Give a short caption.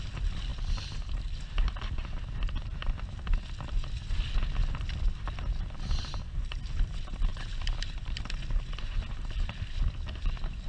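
Mountain bike riding over a rough, muddy track: wind rumbling on the microphone.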